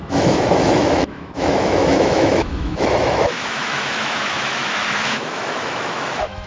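Metro train running on rails, its noise cut into short stretches by sudden brief gaps, giving way about three and a half seconds in to a steadier, higher hiss.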